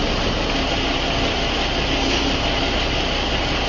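Steady vehicle engine hum with hiss, even throughout with no distinct events.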